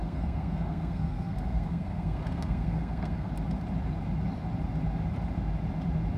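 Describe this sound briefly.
Cabin noise of an airliner taxiing: a steady low rumble and drone from the jet engines at taxi power, heard inside the cabin by the wing.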